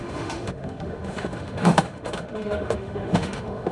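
Plastic pet travel crate clicking and knocking as its door is handled, with a sharp click about two seconds in and another near the end, over a murmur of voices.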